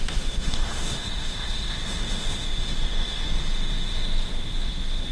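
Crickets singing in a steady, unbroken high-pitched chorus, over a low rumble on the microphone. A single sharp click sounds about a third of a second in.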